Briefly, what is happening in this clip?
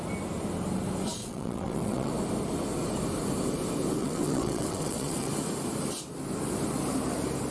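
Diesel engines of large tour coaches climbing a steep grade under load and passing close by, a continuous heavy engine drone that shifts in pitch as the buses go by.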